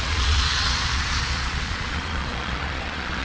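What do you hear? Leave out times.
Steady hiss of a wet outdoor street with a low rumble underneath.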